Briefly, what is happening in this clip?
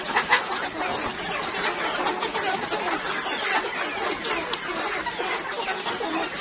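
A large flock of hungry domestic hens clucking and calling all at once in a steady, overlapping clamour as they wait at the feed trough to be fed.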